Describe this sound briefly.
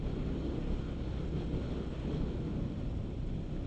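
Suzuki RM-Z450's single-cylinder four-stroke engine running under way off-road, revs rising and falling with the throttle.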